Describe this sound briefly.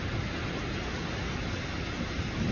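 Heavy sea surf breaking over rocks: a continuous rush of churning water.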